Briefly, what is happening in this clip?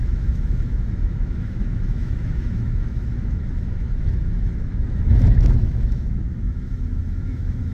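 Ford F-150 pickup driving on a dirt road, heard from inside the cab: a steady low rumble of engine and tyres on the dirt.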